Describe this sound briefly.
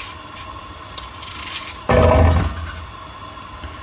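Small kitchen knife cutting through an apple held in the hand, with faint clicks of the blade and apple pieces dropping into a frying pan.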